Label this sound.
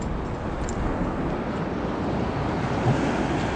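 sea wave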